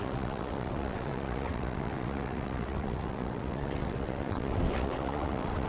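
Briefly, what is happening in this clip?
Steady rush of a shallow creek running over rocks and riffles, mixed with wind buffeting the microphone. A few brief clicks stand out.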